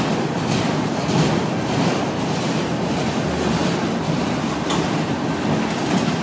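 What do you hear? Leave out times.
CSX freight train of autorack cars rolling past: a steady rumble of steel wheels on the rails.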